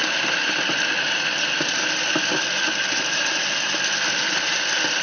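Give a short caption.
Homemade mini corn sheller, belt-driven by a recycled water-pump electric motor, running steadily while corn cobs are fed in and stripped of their kernels. It makes a steady whine over a dense mechanical rattle, with a few small clicks.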